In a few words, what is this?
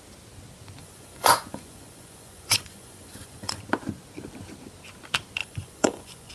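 chocolate egg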